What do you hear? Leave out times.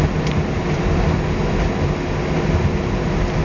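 Airbus A320 engines running steadily with a low hum as the airliner taxis after landing, heard inside the cabin as a constant roar with two steady humming tones.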